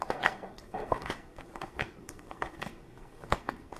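Tarot cards being handled and shuffled in the hands: a run of light, irregular clicks and rustles of card against card.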